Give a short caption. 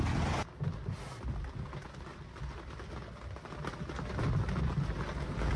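Wind and sea rushing past a timber couta boat under sail, with wind buffeting the microphone.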